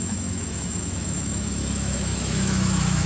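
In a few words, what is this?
vehicle engine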